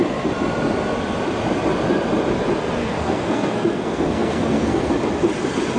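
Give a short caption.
London Underground S Stock train accelerating away from the platform, its motors giving a whine that rises in pitch over the running rumble. The sound grows louder throughout.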